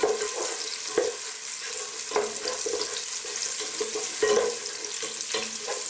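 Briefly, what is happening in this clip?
Sliced onion, garlic and ginger sizzling in hot oil as a wooden spatula stirs them, the spatula scraping and knocking against the pot at irregular moments over a steady hiss of frying.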